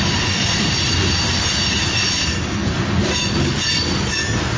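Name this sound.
freight train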